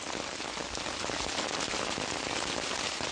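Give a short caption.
Heavy rain pattering on a Hummingbird Heron rain tarp overhead, with rainwater running off its corner in a stream.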